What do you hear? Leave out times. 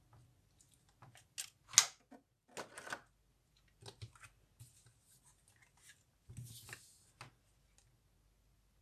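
Clear plastic blister packaging crackling and clicking in scattered short bursts as a model locomotive is pried out of its moulded tray.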